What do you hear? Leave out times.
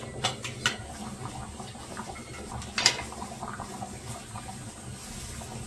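Open wood fire burning steadily under a cooking pot. A few sharp cracks and pops come from the firewood.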